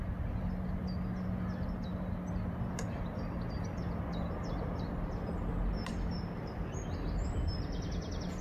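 Small birds chirping in short high notes, with a quick trill near the end, over a steady low rumble and a faint steady hum. Two sharp clicks come about three seconds in and about six seconds in.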